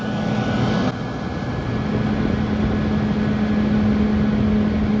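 Yoder YS640s pellet smoker's combustion fan running during its power-off cool-down cycle: a steady motor hum with air rushing through the intake vent.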